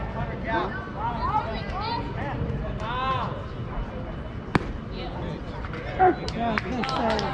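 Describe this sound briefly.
Youth baseball players and spectators calling out across the field.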